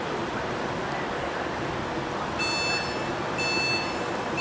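Train door warning beeps: high, even beeps about a second apart, three of them starting a little past halfway, over a steady background rumble.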